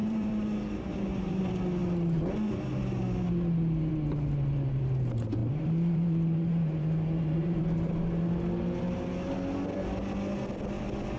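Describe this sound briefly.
Honda Civic Type R's 2.0-litre four-cylinder engine, fitted with an aftermarket cold-air intake and exhaust, heard from inside the cabin while being driven hard on track. The revs climb.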